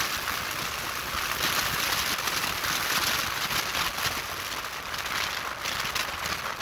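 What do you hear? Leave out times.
Steady rushing of wind and road noise through the open window of a fast-moving truck.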